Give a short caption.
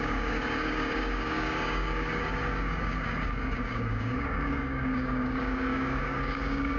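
In-car sound of a Spec Racer Ford Gen 2 race car's four-cylinder engine at racing speed, heard from the open cockpit. Its pitch climbs and drops several times with throttle and gear changes through the corners and straights, over a steady rush of wind and road noise.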